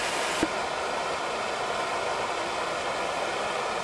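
Small waterfall splashing over boulders into a pool: a steady rush of falling water. About half a second in it changes abruptly in tone, with a brief thump.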